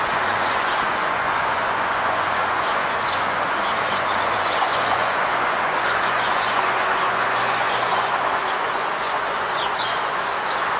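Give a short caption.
Distant BR 42-class steam locomotive (CFL 5519) running away with its train, a steady rumble slowly dying down, with birds chirping over it.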